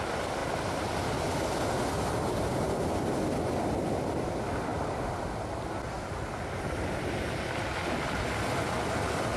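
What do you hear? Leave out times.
Sea waves breaking and washing up a pebble beach: a steady rushing surf that swells and eases.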